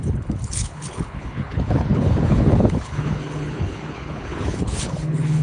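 Phone and clothing handling noise as a person opens a car door and gets in, with a few clicks early on. A steady low car engine hum comes in about halfway through.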